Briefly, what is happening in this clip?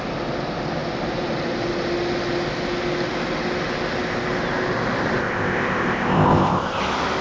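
Boeing 767-300ER's jet engines through touchdown and rollout.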